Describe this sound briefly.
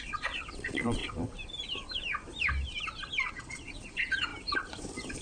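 A flock of young chickens clucking continuously as they compete for corn, many short calls overlapping one another.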